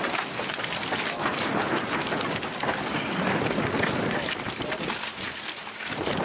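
Rubber boots crunching and shuffling on a gravel beach in many irregular steps, with wind buffeting the microphone.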